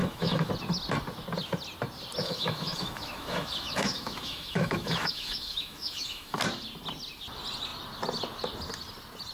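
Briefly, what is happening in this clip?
Hard plastic clicks and knocks as two battery packs are slotted into the battery compartment of an Einhell GE-CM 43 Li M cordless lawn mower.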